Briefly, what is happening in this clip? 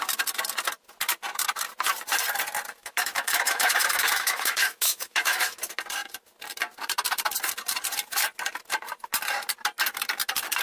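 Tin snips cutting through the thin sheet-metal wall of a popcorn tin.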